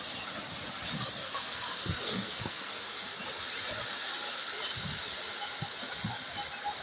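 Water pouring and splashing steadily from the metal buckets of a bull-driven Persian wheel into the channel below, with irregular low thumps.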